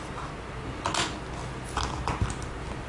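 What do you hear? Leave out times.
Plastic Lego pieces clicking and clattering irregularly as they are handled and pressed together by hand, sometimes in quick runs of clicks, over a faint steady low hum.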